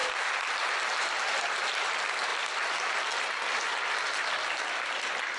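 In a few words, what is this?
applause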